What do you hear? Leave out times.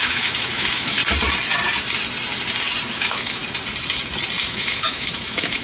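Oil sizzling in a frying pan of pink salmon fillets, with scattered scrapes and taps of a spatula as the fillets are lifted out.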